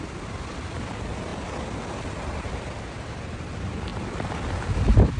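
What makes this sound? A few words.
rain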